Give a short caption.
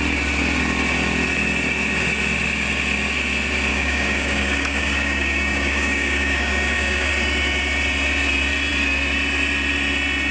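Kubota B3200 compact tractor's diesel engine running steadily under load while its front-mounted snowblower throws slush, with a steady high whine over the engine note.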